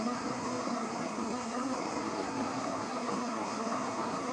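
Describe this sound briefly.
Handheld canister gas torch burning with a steady rushing noise as its flame plays on a painted metal exhaust tip.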